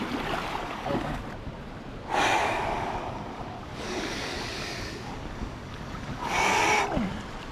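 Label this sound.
breathing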